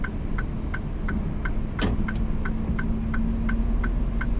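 Inside a tractor-trailer cab, the diesel engine runs with a steady hum while the turn-signal/hazard flasher ticks evenly, about three ticks a second. A single sharper knock comes about two seconds in.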